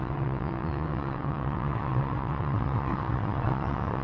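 Steady low rumble of road traffic crossing the concrete highway bridge overhead.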